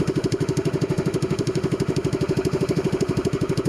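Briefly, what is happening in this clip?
Engine of a small fishing boat running steadily under way, a fast, even chugging.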